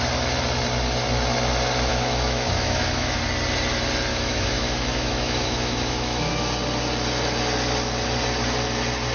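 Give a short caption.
Gas engine of a Woodland Mills HM122 portable band sawmill running steadily under load while its band blade cuts lengthwise through a pine log.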